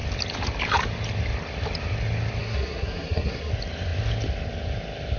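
A motor running steadily: a low pulsing drone with a steady hum above it, and a few faint clicks.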